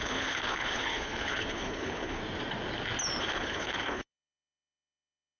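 Steady outdoor background hiss with scattered small ticks, and one brief high-pitched bird chirp falling in pitch about three seconds in. The sound cuts off abruptly just before the end.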